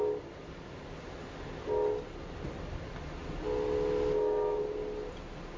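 Locomotive air horn of an Amtrak passenger train sounding three blasts: long, short, then long, a chord of several notes. Heard from aboard the train over the steady running noise of the cars on the rails.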